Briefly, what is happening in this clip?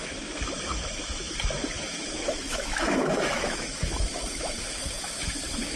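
Kayak paddle strokes splashing through river water, with water washing along the hull.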